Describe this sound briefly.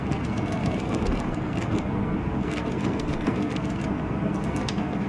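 Fruit going into a plastic colander: light clicks and knocks as grapes and blueberries tipped from a plastic punnet drop in.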